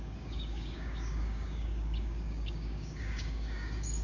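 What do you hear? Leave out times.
Birds calling around a yard: many short scattered chirps and a few harsher calls, over a steady low rumble.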